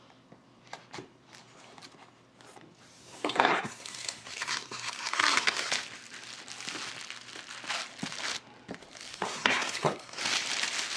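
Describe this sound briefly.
Plastic shrink-wrap being slit and pulled off a cardboard box.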